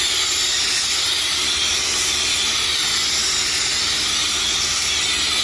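Aerosol can of rinseless coil cleaner spraying in a steady hiss onto the aluminium fins of an RV air conditioner's condenser coil.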